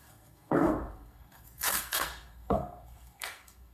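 Chef's knife trimming a raw fennel bulb on a bamboo cutting board: a loud knock about a second in, then four or five sharper, crisper cracks as the tough outer layers are cut and broken off.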